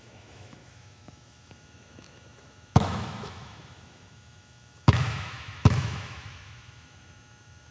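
A basketball thudding on a hardwood gym floor three times, about two and a half, four and a half and five and a half seconds in, each thud ringing out in the gym's echo.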